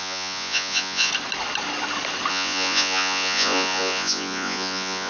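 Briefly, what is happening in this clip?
Cooking sounds: scattered sharp clicks and knocks.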